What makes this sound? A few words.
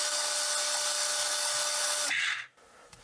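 cordless drill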